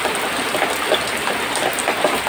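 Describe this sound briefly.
A cow being milked by hand, streams of milk squirting into a small metal bowl: a steady spattering hiss.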